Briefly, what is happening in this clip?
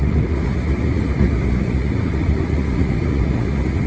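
Hotpoint SUTCD97B6PM condenser tumble dryer running a shirts cycle: a steady low rumble from its motor, fan and turning drum as the load tumbles.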